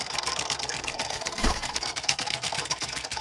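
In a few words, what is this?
clicking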